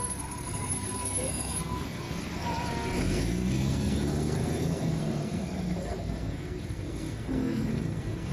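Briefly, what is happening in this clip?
City street traffic: cars driving past on a busy road.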